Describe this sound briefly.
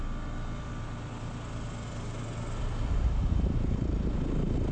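Brand-new 5-ton Trane XR13 central air conditioner's outdoor unit running steadily: the compressor hum with a set of steady tones, under the rush of the GenTeq condenser fan.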